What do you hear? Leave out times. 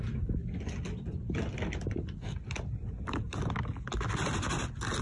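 Plastic Temptations cat-treat pouch crinkling and rustling as it is handled.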